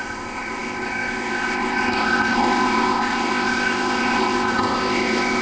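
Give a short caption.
Small lathe running, driven by belt from a brushed DC treadmill motor with its cooling fan removed.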